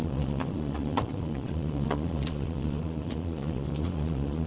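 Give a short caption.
Low rumbling wind and vehicle road noise. It starts faint with a thin steady tone above it.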